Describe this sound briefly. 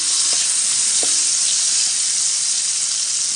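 Kailan stems, minced garlic and salted fish sizzling in hot oil in a wok as they are stir-fried.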